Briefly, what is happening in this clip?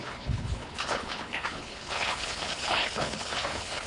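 Rui fish roe with sliced onions and green chillies sizzling in oil in a nonstick frying pan.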